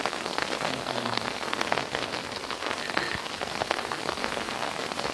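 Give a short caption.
Steady rain: an even hiss of dense drops striking close to the microphone, unchanging throughout.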